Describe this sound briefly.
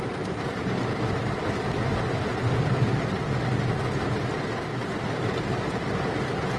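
Heavy rain falling steadily.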